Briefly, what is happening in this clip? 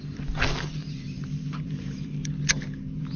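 A steady low mechanical hum with scattered sharp clicks and knocks over it.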